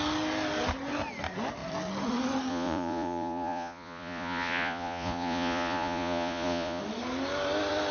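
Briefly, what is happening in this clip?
Turbocharged 1JZ straight-six in a BMW E46 drift car revving hard and repeatedly.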